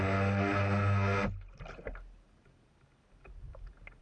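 Radio-controlled boat's motor running steadily with water spraying off the bow, then cutting off abruptly about one and a half seconds in. After that comes faint water splashing and dripping as the boat settles.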